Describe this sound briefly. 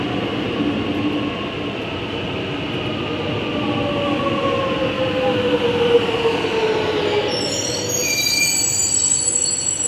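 Alstom X'Trapolis 100 electric train slowing.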